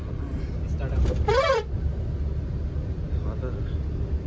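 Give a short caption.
Heavy truck's diesel engine droning steadily, heard from inside the cab while driving.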